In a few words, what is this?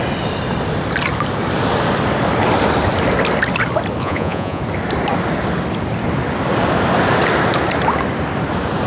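ocean waves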